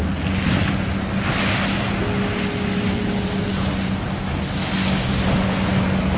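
Heavy ocean surf breaking and washing, swelling a second or two in and again near five seconds, with wind buffeting the microphone. A steady low hum runs underneath, and a short higher tone is held for about a second and a half in the middle.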